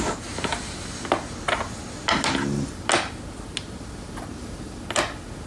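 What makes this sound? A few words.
wooden blocks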